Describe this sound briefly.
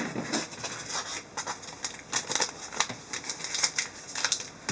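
Trading-card packs and cards being handled: crinkling foil wrappers and cardboard rustling, with an irregular scatter of small sharp clicks and a few longer rustles.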